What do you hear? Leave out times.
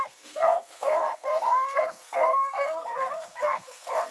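A pack of beagles yipping and baying in fast, overlapping calls, working quarry holed up in thick cover.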